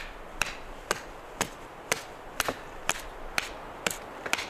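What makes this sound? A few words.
tool strikes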